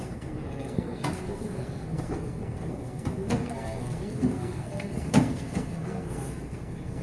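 Indoor public-space ambience: low murmur of voices over a steady hum, with a few sharp clicks and knocks of cups, dishes and skewers being handled at a food counter, the loudest near five and a half seconds in.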